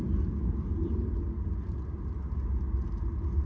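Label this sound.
airliner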